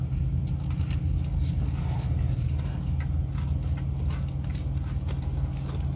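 Close-up chewing of a prosciutto sandwich: soft wet mouth sounds with small scattered clicks and smacks, over a steady low hum.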